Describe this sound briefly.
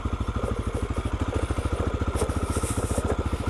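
Aprilia Pegaso 650 single-cylinder motorcycle engine under way, its pitch rising and falling with the throttle and gear changes.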